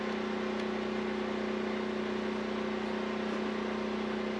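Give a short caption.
Steady mechanical hum at an even pitch, like a small engine running.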